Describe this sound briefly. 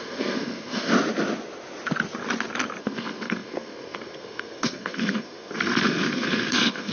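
Plastic K'nex pieces and toy karts being handled and set in place on carpet: soft rustling and light plastic clicks.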